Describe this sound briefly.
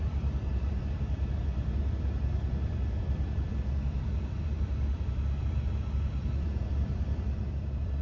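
Steady, loud low engine rumble that does not change, with faint steady higher tones above it.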